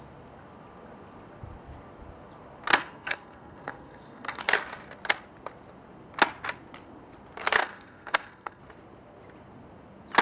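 Nerf Vortex Diatron disc blaster being test-fired, each shot sending two discs, with its lever-arm loading worked between shots: a series of sharp plastic clacks and snaps, the loudest about three seconds in, with clusters around four and a half and nearly eight seconds in.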